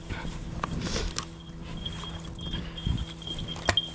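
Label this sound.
footsteps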